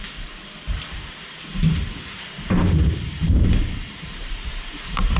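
Scattered low thuds of footsteps on a ship's engine-room deck, with a few sharp clicks near the end, over a faint steady hiss.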